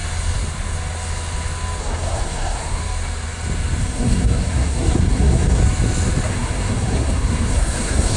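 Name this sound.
excavator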